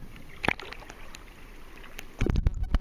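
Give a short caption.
Seawater sloshing and splashing against a handheld camera at the surface, with short clicks and splashes.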